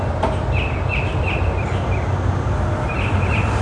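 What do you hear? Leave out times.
Several wild birds chirping and calling in short, high notes throughout, over a steady low background rumble.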